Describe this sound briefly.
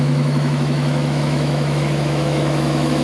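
1995 Mack CH613 tractor's diesel engine running.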